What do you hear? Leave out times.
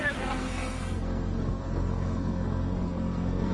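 Diesel engine of a backhoe loader running steadily.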